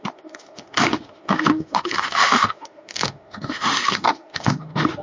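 Cardboard hockey card box being opened and its foil packs pulled out and set down on a table: irregular crinkling and rustling with a few sharp taps.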